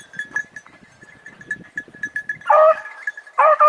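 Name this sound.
dog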